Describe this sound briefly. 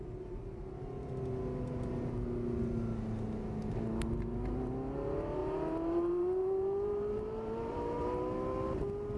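Porsche 918 Spyder's V8 heard from the open cockpit while lapping a track. The engine note dips.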